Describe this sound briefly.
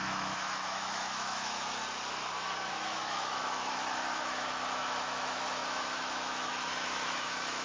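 Small portable generator engine running steadily under load, powering the house through a heavy cable.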